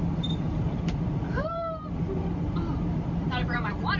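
Semi truck's diesel engine idling, heard from inside the cab as a steady low drone.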